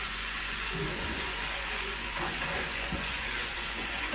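Steady sizzling hiss of food frying in hot oil, with a few light taps.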